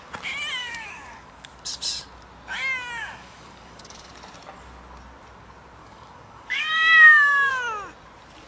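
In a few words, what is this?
cat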